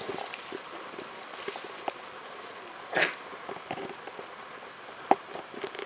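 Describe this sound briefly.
Newborn puppies giving short squeaks and whimpers now and then, with the straw bedding rustling under them.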